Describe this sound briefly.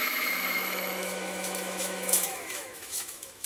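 Sieg X2.7L benchtop milling machine's spindle running with a steady motor whine while cutting a hole in a medium tensile steel block.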